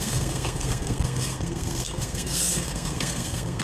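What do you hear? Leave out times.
Soft handling sounds as a plastic-gloved hand picks flesh off a cooked fish and herbs on a metal tray: light rustling and small clicks over a steady low hum.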